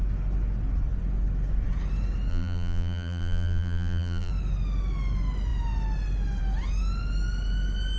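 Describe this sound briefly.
An emergency vehicle's siren wailing in slow rising and falling sweeps.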